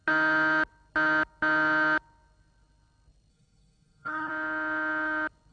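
Car horn honked: three short honks in quick succession, then one longer honk about two seconds later.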